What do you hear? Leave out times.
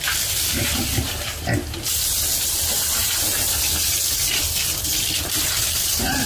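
Water spraying from a hose onto a concrete pen floor and pigs.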